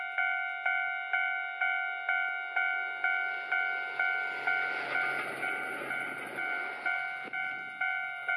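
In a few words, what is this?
level crossing bell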